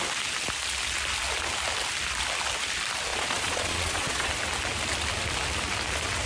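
Steady rain falling on a pond, made up of many small drop hits.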